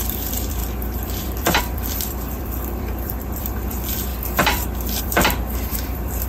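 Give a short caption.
Soft sticky pats and a handful of short, scattered clicks as hands press chopped thin-sliced beef onto a cream cheese ball in a glass dish, over a steady low hum.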